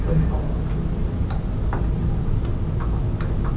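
Laptop keyboard typing: scattered, irregular key clicks over a steady low room hum.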